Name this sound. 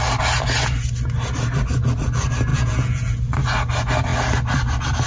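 rubbing on paper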